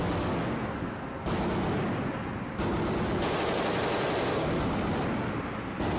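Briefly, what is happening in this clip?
Mk 38 25 mm chain gun (M242 Bushmaster) on a ship firing automatic bursts, one after another with brief pauses.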